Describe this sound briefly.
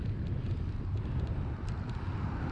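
Bicycle rolling along tarmac, picked up by a bike-mounted camera.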